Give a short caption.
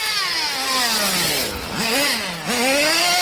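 Kyosho Nitro Tracker RC truck's small two-stroke nitro glow engine revving hard, its pitch climbing and dropping back again and again as the truck is driven.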